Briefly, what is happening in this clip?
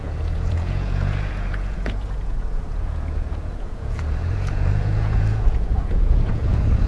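Wind buffeting an action camera's microphone on a kayak.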